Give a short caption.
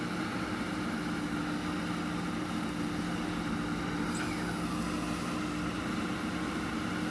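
JCB 3DX backhoe loader's diesel engine running steadily at a constant pitch while the backhoe digs in the riverbed.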